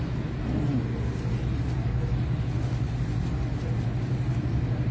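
A steady low mechanical hum, like a motor or machine running continuously.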